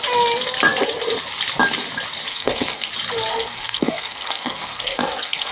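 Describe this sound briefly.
Asian sea bass frying in hot oil in a steel wok, a steady sizzle.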